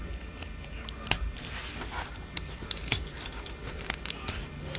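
Hard plastic parts of a Transformers Generations Darkmount action figure clicking and knocking as they are twisted and fitted together by hand during transformation. It is a series of irregular sharp clicks, the loudest right at the start.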